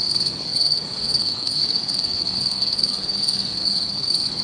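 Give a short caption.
Insects chirping: a faint, steady high-pitched trill that pulses quickly and evenly throughout.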